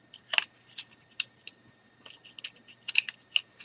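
Scattered small plastic clicks and scrapes of a flathead screwdriver prying at a Logitech C920 webcam's plastic housing as its circuit board is rocked loose, with a quick run of louder clicks near the end as the board comes free.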